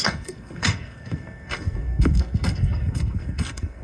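Irregular light knocks and taps over a low rumble.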